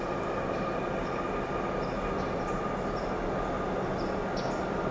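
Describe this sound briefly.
Distant rumble of an approaching Norfolk Southern diesel freight train, growing gradually louder, with a steady high hum in it. A few short high chirps sound over it.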